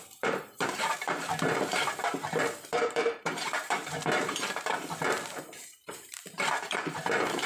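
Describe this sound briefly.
Metal spatula scraping and clattering against a frying pan as okra is stirred, in quick irregular strokes.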